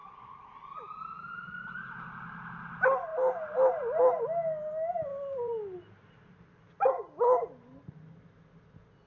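A distant fire-truck siren wails, slowly rising in pitch. About two and a half seconds in, a coonhound answers with a loud wavering howl that trails downward, then gives two short bays.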